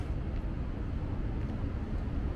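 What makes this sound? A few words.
traffic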